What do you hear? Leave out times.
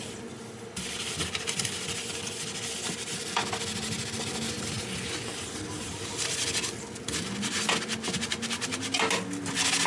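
Kitchen surfaces being wiped and scrubbed during cleaning.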